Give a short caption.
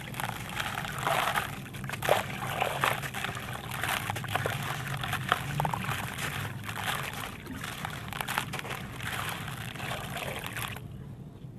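A crumbly lump of sandy clay and grit broken apart by hand over a tray of water: loose grains and small stones trickle and patter into the water with a gritty crackle.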